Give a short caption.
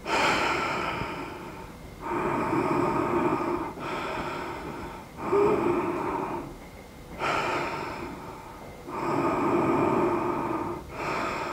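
A woman's slow, audible breathing close to the microphone.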